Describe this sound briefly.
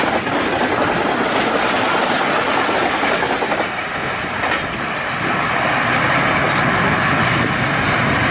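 Pakistan Railways passenger coaches passing close at speed, wheels running over the rails with a loud, dense rushing noise.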